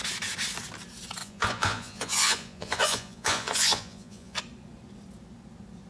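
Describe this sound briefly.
Hand sanding of thin wooden shims with a sanding sponge: a run of rubbing strokes that prepare the wood for epoxy bonding.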